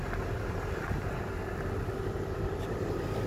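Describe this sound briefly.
Steady low vehicle rumble with a faint steady hum and a few light ticks.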